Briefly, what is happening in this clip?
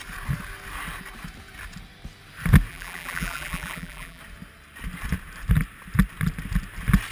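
Skis hissing and scraping over snow in swelling swishes as the skier turns. Sharp thumps and knocks come through it.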